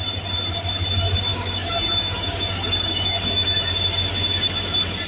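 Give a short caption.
A passenger train, hauled by an electric and a diesel locomotive, rolls slowly past a station platform.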